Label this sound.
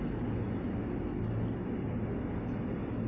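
ship engine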